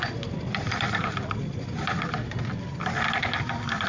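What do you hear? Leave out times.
Small electric gear motors of a homemade wheeled robot whirring as it drives across a wooden floor, with frequent clicks and rattles from its frame.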